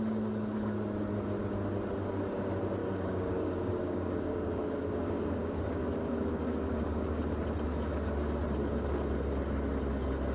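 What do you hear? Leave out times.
Honda Gyro X TD01 two-stroke scooter engine.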